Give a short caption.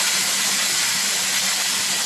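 Raw chicken pieces sizzling in a hot, dry nonstick frying pan with no oil, a steady hiss.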